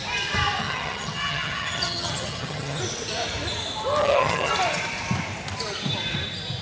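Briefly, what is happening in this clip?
A basketball being dribbled and bouncing on a hardwood gym floor during a game, among players' and spectators' voices calling out.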